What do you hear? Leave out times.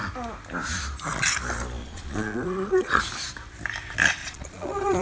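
A pug puppy and a larger shepherd-type dog play-wrestling, growling and grumbling.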